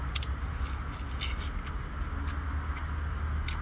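Short wet sucking and smacking clicks from a mouth eating shellfish, a handful of them spread across the few seconds, over a steady low background rumble.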